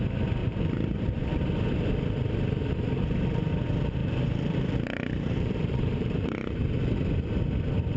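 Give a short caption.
Four-stroke single-cylinder enduro motorcycle running under way, loud and steady, heard from the bike itself.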